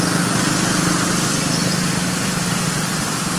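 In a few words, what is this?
outdoor ambience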